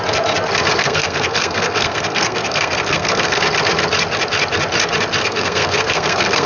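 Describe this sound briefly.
Richpeace computerized carbon-fibre stitching machine running continuously, its needle head going in a fast, even rattle of needle strokes as it stitches carbon fibre tow onto a felt backing.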